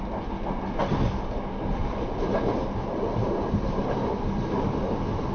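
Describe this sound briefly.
Diesel railcar running on the line, heard from inside the car: the underfloor diesel engine hums steadily beneath the rumble of the wheels, with scattered clicks as they pass over rail joints.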